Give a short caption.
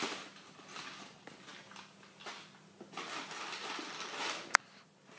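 Crumpled packing paper rustling and crinkling in bursts as it is pulled out of a foam-lined shipping box.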